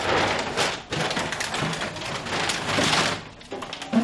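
Rustling and crinkling of things being handled, in two long stretches with a short break about a second in, then a few light knocks near the end.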